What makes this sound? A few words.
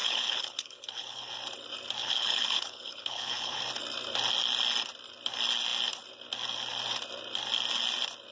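model train car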